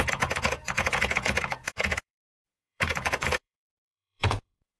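Typing on a computer keyboard: two quick runs of keystrokes with a short pause between them, then a single click near the end.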